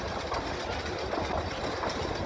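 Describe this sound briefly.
Narrow-gauge railway carriage running along the track: a steady rumble of wheels on rail.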